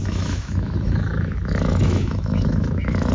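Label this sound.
cat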